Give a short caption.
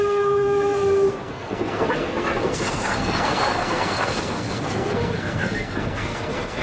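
Strasburg Rail Road No. 475, a 4-8-0 steam locomotive, sounds its steam whistle in two long blasts, a short one and a long one, the grade-crossing signal.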